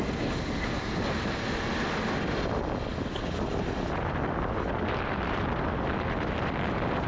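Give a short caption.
Steady wind rumbling and buffeting on the microphone, with no distinct events.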